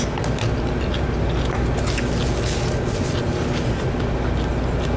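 Small clicks and knocks of chopsticks, spoons and dishes while eating, over a steady low room hum; one sharper click about one and a half seconds in.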